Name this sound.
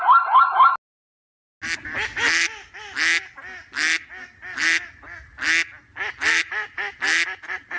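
zebra, duck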